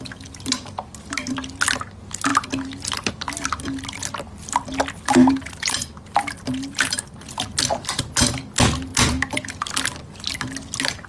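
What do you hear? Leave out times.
Hands squeezing and kneading wet clear slime, giving a continuous irregular run of wet squelches and sharp popping clicks.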